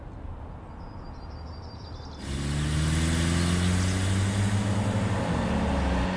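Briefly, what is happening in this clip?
A car driving up with its engine running.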